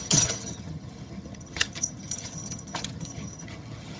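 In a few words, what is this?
collar bell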